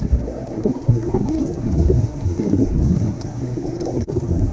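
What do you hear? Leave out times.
Underwater sound picked up by a submerged camera: a muffled, uneven rumble and churn of moving water.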